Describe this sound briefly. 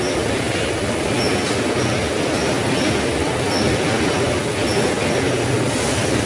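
Chopped onions sizzling as they fry in hot oil in a steel pan while being stirred with a spatula. The sizzle is steady and fairly loud, with a few faint short high squeaks through it.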